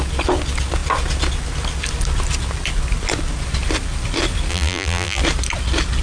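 A person chewing a mouthful of raw shrimp marinated in fish sauce close to the microphone: irregular wet mouth clicks, several a second, over a steady low hum.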